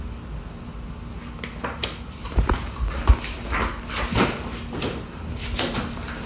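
Footsteps in flip-flops on a garage floor: a light slap or click about every half second to a second, over a faint steady hum.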